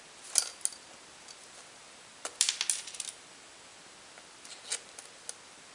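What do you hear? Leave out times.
Small plastic boom mounts clicking and clattering against a quadcopter's plastic chassis plate and its screws as they are handled and set in place: a couple of clicks.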